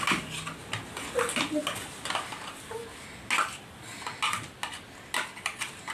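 A metal spoon tapping and scraping against a plastic cup and bowl as chopped tomato is scooped out: a scatter of light, irregular clicks and clinks.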